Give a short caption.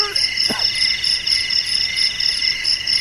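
Night-time insect chorus: several insects trill continuously at different high pitches, each in a steady pulsing rhythm.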